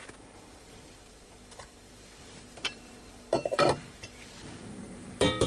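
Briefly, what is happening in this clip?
Dishes, cutlery and glasses clinking and knocking in a string of sharp clinks.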